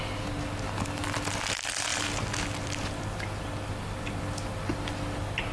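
Crusty Vietnamese bread roll crackling as it is bitten into: a short burst of crunching about two seconds in, then a few faint crunches of chewing.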